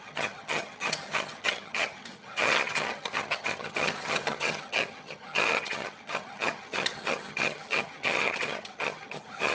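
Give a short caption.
HP OfficeJet Pro 9125e inkjet printer printing pages: paper feeding through while the print-head carriage runs back and forth in quick strokes.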